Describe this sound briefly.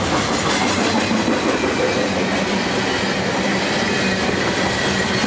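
Double-stack container well cars of an intermodal freight train rolling past: a steady rumble and clatter of steel wheels on the rails, with thin high wheel squeals now and then.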